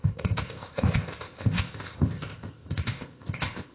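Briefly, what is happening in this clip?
Steel hydraulic tools being handled on a workbench.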